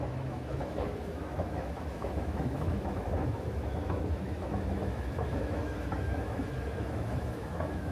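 Shopping-mall escalator running underfoot while it is ridden: a steady low mechanical rumble.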